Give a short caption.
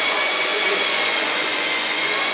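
Automatic four-side-seal sachet packing machine running.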